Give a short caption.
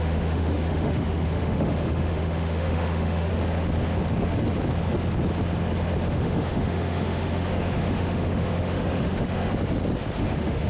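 Western Star 4800FX truck's Cummins diesel engine pulling steadily on the road, a deep even drone mixed with wind noise.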